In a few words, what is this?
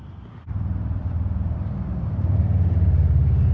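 car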